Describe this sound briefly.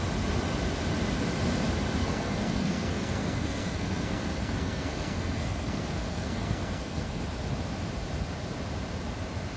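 Rough sea breaking over rocks.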